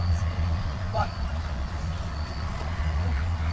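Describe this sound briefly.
Crickets chirping at an even pace, a short high chirp repeating throughout, over a steady low wind rumble on the microphone.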